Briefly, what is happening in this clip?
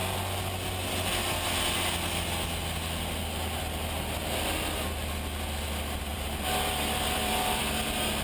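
AMC Javelin AMX race car's engine at racing speed, heard from inside the caged cabin over road and wind noise. Its pitch falls under braking, climbs back under hard acceleration several times, holds steady at high revs for a long stretch.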